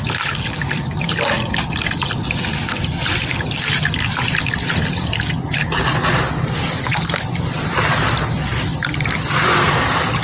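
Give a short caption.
Dry sand-cement block crumbled by hand, its grit trickling into a tub of water as a steady stream of small crackles and crunches.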